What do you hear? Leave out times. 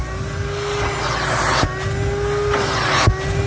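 Wet/dry shop vacuum running with a steady motor whine while its hose nozzle is worked across the flood-soaked floor of a car under the seat, drawing water out.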